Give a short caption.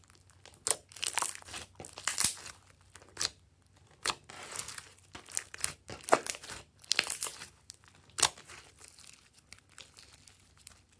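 Hands squeezing, stretching and folding thick glitter slime: a run of sticky clicks and crackles.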